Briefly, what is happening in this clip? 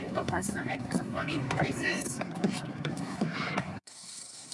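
A person's voice making a quick run of high, rising-and-falling squeals over a steady low hum, with a few sharp knocks.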